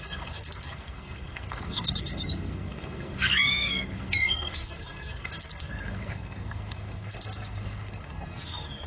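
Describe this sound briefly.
Songbirds calling in repeated bursts: sharp high chirps, quick trills and falling whistles.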